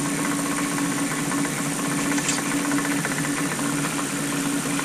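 Small electric motor of a tumbler cup turner running with a steady hum as it slowly rotates the cup.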